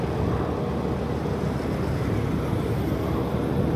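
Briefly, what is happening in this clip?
Motorbike ride through city traffic: the bike's engine running with steady road and wind noise.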